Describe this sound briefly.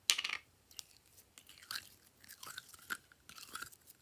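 Hands squeezing and handling glossy slime and its plastic containers: scattered sharp clicks and snaps, with two stretches of dense, sticky crackling.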